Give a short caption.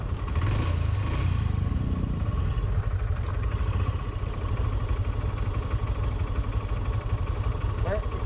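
Motorcycle engine running as the bike rides slowly over a rough dirt track, with a steady heavy rumble from wind on the bike-mounted microphone.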